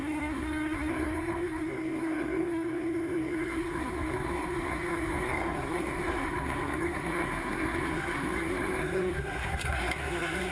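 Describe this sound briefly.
Suzuki sport motorcycle's engine running at speed on the open road, recorded on board with loud wind rush over the microphone.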